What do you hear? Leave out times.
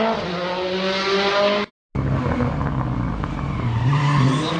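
R5 rally cars with turbocharged 1.6-litre four-cylinder engines, three in turn, passing at full attack on closed rally stages. Their engine notes rise under acceleration and dip at each gear change and braking point.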